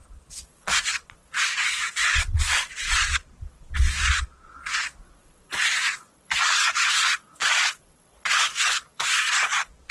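A run of short, scratchy rubbing and scraping strokes from handling painting materials while setting up to paint, coming in irregular bursts of roughly two a second with brief gaps between them.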